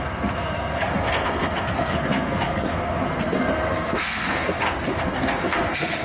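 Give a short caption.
A lash-up of Union Pacific diesel-electric freight locomotives passing close by: engines running, with a steady rumble of steel wheels on rail and rapid clicks and clacks over the track.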